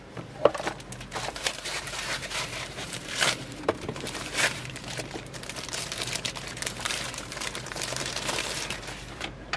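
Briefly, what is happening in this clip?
Foam packaging wrap and plastic crinkling and rustling, with clicks and knocks, as hands unwrap a slim portable DVD drive.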